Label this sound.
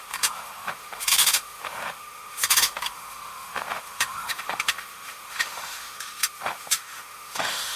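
woodworking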